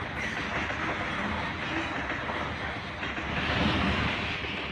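Covered hopper cars of a freight train rolling past close by, their steel wheels running over the rails in a steady rumbling noise, a little louder about three and a half seconds in.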